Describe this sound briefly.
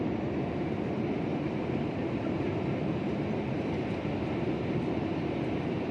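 Airliner cabin noise in flight: the steady low rushing drone of engines and airflow, even throughout with no distinct events.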